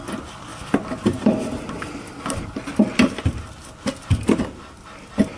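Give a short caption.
Hand tools working on exhaust hanger bolts under a vehicle: scattered clicks and metal knocks from a ratchet and socket.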